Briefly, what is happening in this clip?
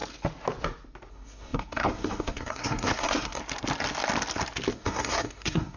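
Plastic wrapping and foil trading-card packs crinkling and tearing in quick irregular bursts as a sealed box of cards is unwrapped and its packs are handled.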